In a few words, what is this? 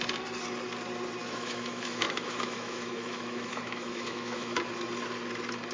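juicer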